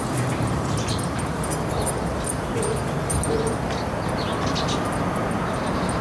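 Two dogs tugging at a stick, their paws scuffling and crunching through dry leaves and grass, with scattered crackles throughout.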